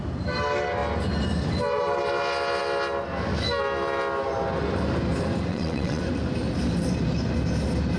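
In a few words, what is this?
train horn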